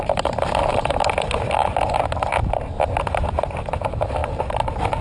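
Irregular knocks and scuffs from a camera strapped to a dog's harness, jostling as the dog climbs a steep trail.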